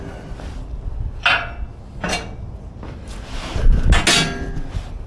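Steel parts of a winch cable tension plate clanking as they are handled and taken apart: several sharp metal clanks with a short ring, the loudest cluster about four seconds in.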